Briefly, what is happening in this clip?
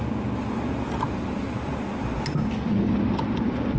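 Pliers clicking and scraping against the rusty steel control-lever linkage of a Clark forklift as its pins are worked loose: a few sharp metal clicks over a steady low hum.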